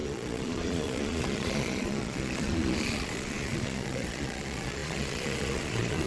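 A motor vehicle's engine running with a steady low hum over general traffic noise.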